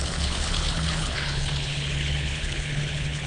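Crepe batter sizzling faintly and steadily on the hot underside of a vintage Sunbeam M'sieur Crepe pan as it is dipped in the batter to coat it.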